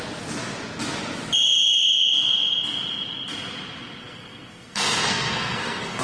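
Volleyball referee's whistle blown for the serve: one high steady tone lasting about three seconds that slowly fades out. Gym hall noise and thuds are heard before and after it.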